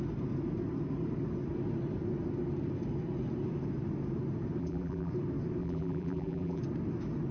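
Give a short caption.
Steady in-flight cabin noise of a Boeing 737-800.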